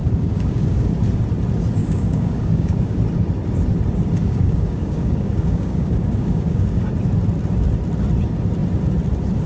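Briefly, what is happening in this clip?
Steady low rumble inside the cabin of an Airbus A320 rolling out on the runway after landing with its ground spoilers deployed: engine noise and the rumble of the wheels on the runway.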